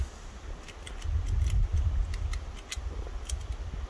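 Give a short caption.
Golden-mantled ground squirrel crunching a chip.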